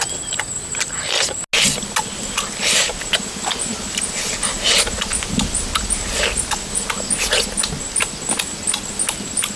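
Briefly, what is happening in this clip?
Close, wet chewing and lip-smacking of someone eating grilled pork rib off the bone with their hands.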